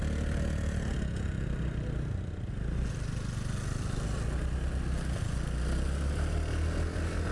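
Two-wheeler engine running on the move, under a steady heavy low rumble.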